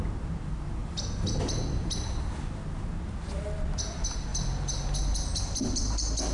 cologne, lütticherstrasse, amsel
amsel aufgeregt schimpfend fliegt von baum zu baum, im hintergrund fahrradfahrer und fussgänger auf dem bürgersteig, morgens
soundmap nrw: social ambiences/ listen to the people - in & outdoor nearfield recordings